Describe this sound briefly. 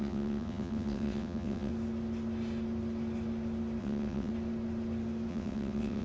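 Steady low hum of room machinery, holding two fixed pitches over an even hiss, with a few faint light ticks.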